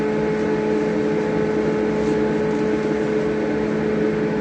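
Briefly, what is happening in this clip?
Steady machine hum of an electric motor running in a cow stable, a constant drone with several fixed tones that never changes.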